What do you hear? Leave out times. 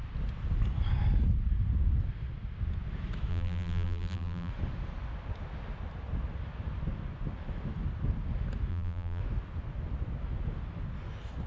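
Wind buffeting the microphone: a loud, gusting low rumble that rises and falls.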